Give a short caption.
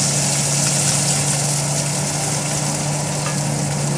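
Sliced onion and garlic sizzling in hot oil in a stainless steel frying pan, stirred with a spoon, with a few faint clicks of the spoon against the pan. A steady low hum runs underneath.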